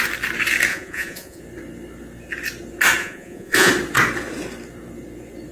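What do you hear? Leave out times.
A small matchbox being handled and opened, with a run of soft rattling and scratching.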